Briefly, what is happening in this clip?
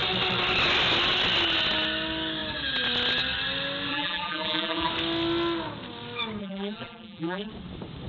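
3-litre Toyota Chaser drag car doing a burnout: the engine is held at high revs with its rear tyres spinning on the tarmac.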